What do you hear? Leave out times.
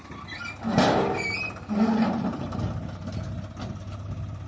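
Swaraj 744 XM tractor's three-cylinder diesel running steadily as it tips and pulls away from a dumped load of soil.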